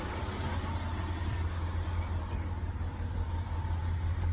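Volvo Penta TAMD70C marine diesel engines idling smoothly with a steady low hum.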